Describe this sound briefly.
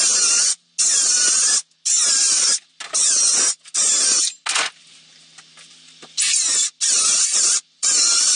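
Cordless circular saw cutting wooden battens: two longer cuts.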